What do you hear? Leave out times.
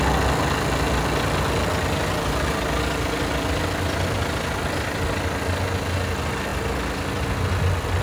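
Iveco Stralis tractor unit's 460 bhp Euro 6 diesel engine idling steadily.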